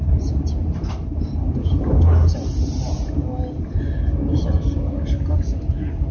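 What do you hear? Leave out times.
Passenger train running, heard from inside the carriage.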